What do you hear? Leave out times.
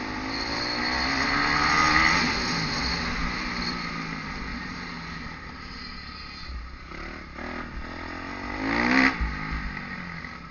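Motocross bike's engine, heard from on board, revving up in repeated rising sweeps as it accelerates down the straights and dropping back between them, with a steady rush of wind noise.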